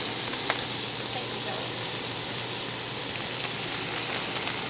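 Meat searing in a very hot cast iron pan: a steady sizzle.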